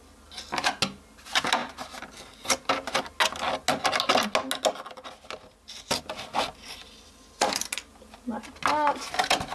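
Scissors cutting through the thick plastic neck of a milk bottle: a run of sharp, irregular snips and crunches, several a second, with a short pause about halfway.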